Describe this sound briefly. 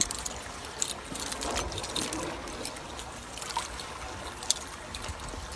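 Wet gillnet paying out through a hand as it is towed out across the water: water dripping and trickling off the mesh, with many scattered light clicks and rustles.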